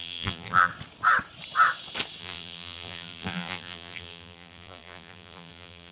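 A crow cawing three times in quick succession, about half a second apart, followed by a few light clicks.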